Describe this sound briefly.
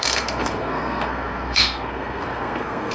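Hand socket ratchet clicking in short runs, with an occasional sharper single click, as the camshaft bearing cover bolts on a Honda VFR800 VTEC cylinder head are loosened a little at a time.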